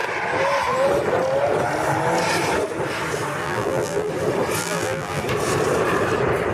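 Drift cars' engines revving hard with wavering pitch, mixed with tyre squeal as the cars slide sideways; a loud, continuous din.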